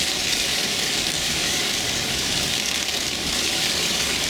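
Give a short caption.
Heavy rain pelting the body and windshield of a moving car, heard from inside the cabin as a dense, steady patter.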